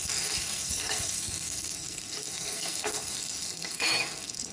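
Butter sizzling on a hot flat tawa while a spoon spreads it around. There are a few light scrapes, then a sharp clink of the spoon about four seconds in, and the sizzle fades near the end.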